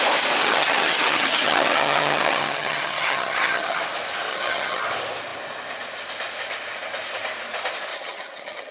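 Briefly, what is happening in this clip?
Passenger train's carriages rushing past on the rails, wheels clattering over the rail joints.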